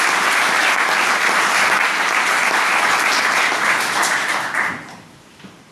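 Audience applauding, a dense clatter of many hands clapping that dies away quickly near the end.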